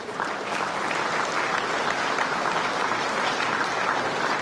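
A large seated audience applauding, with steady clapping that starts just as the announcer's call ends.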